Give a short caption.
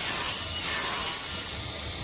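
Table saw running, with several short crosscuts through a thin pine strip.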